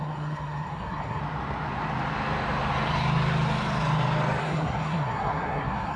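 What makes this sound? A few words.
car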